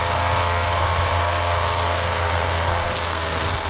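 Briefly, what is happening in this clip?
Backpack brush cutter's small engine running steadily.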